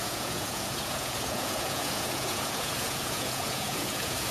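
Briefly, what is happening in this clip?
Steady running water: a small waterfall trickling down a rock wall into a pool.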